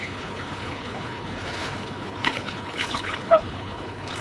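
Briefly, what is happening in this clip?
A courting pair of black swans giving several short, high honking calls, some falling slightly in pitch, while splashing in the water.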